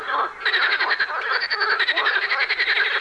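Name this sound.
frog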